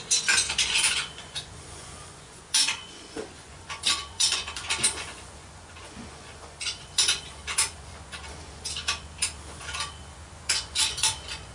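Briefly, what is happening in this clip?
Irregular clinks and clatter of metal on metal as tools and steel pipe are handled on a workbench, with a low steady hum underneath.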